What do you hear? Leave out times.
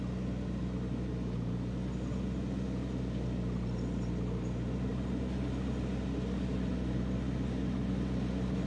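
JCB 3DX backhoe loader's diesel engine running steadily as the machine pushes soil with its front bucket, slowly growing louder.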